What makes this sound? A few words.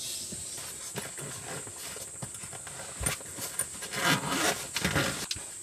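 handling noise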